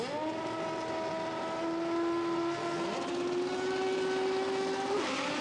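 Drag racing motorcycle engines revved up on the starting line, rising quickly and then held at a steady high pitch. The pitch dips briefly about five seconds in.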